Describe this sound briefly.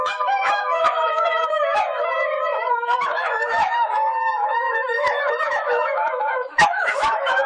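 Several Shetland sheepdogs howling together, their long wavering howls overlapping at different pitches, with a few short sharp clicks among them.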